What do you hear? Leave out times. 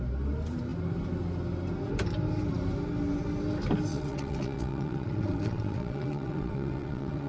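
Case 621E wheel loader's diesel engine running steadily under load as the loader works its bucket into a snow pile, heard from inside the cab.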